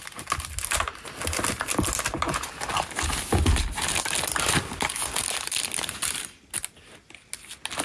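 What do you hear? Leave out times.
Rustling and crinkling of plastic as sheets of adhesive rhinestone and pearl embellishments are shuffled through in a clear plastic storage box, with scattered clicks and knocks.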